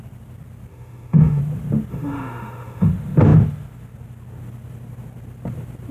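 Two loud knocks about two seconds apart, with a low steady hum underneath and a brief faint pitched sound between the knocks.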